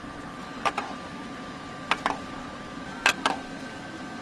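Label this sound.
knocking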